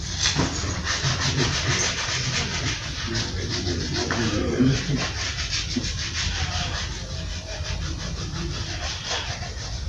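Shoe polish being rubbed into a black school shoe by hand, a run of quick scratchy rubbing strokes.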